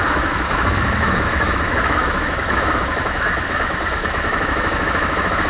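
Motorcycle engine idling steadily while stopped at a red light.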